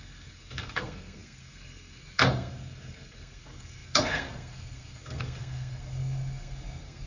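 Metal hand-tool clicks as wire strippers work on a furnace transformer's wiring: two sharp clicks, about two and three and a half seconds in, with a few fainter handling clicks and a low steady hum underneath.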